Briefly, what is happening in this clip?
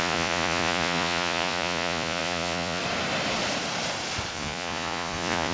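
Sea surf breaking and washing up a sandy beach, a steady rushing wash, with wind blowing on the microphone.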